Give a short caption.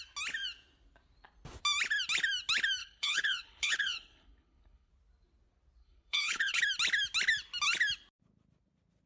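A boxer dog chomping a squeaky tennis ball.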